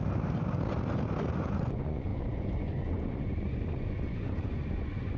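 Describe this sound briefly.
Wind rush and buffeting on a helmet-mounted microphone while riding a Honda ADV350 scooter at speed, mixed with engine and road noise.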